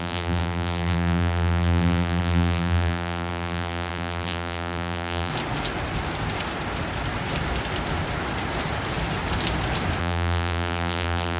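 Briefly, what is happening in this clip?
Steady rain falling on pavement, a dense patter of drops.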